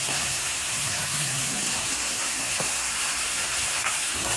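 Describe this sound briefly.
Chopped tomatoes and capsicum sizzling in butter in a frying pan as mashed boiled potatoes are scraped off a steel plate into it with a spatula.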